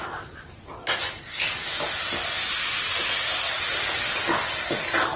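A spatula scraping and pushing through thick rice-flour porridge in a wok, a few strokes at the start and again near the end. In between is a faint, steady hiss that starts suddenly about a second in and lasts about four seconds.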